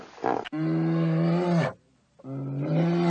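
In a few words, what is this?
animal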